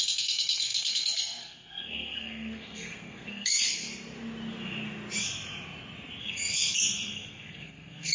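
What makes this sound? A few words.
lovebird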